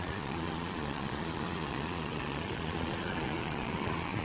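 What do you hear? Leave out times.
Steady rushing noise of a tall waterfall running very full, with no breaks or distinct strokes.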